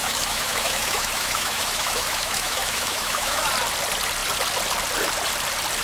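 Steady rush of running water, which cuts off suddenly near the end.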